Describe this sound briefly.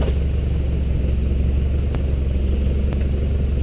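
Toyota Hilux 4WD engine running steadily under load as the vehicle crawls up a rocky track, heard from the bonnet as a deep, constant rumble.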